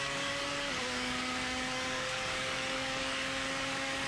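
Open-wheel race car's engine heard from an onboard camera, running at a steady pitch with a slight drop about a second in, over a loud rushing noise.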